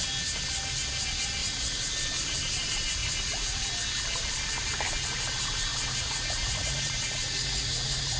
Paper Dome, 桃米里 Nantou County - Walk along the path
Walk along the path, Brook, Cicada sounds
Puli Township, 桃米巷52-12號, June 2015